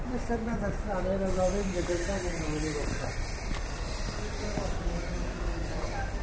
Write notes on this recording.
Mercato Vucciria, h11.00 22/01/2010 (romanlux)